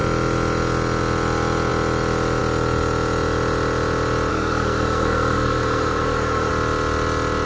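Maxtrac 160 L/min 12-volt portable air compressor running steadily under load, its motor and piston pump giving an even hum as it inflates a flat tyre through its coiled hose. Not very noisy.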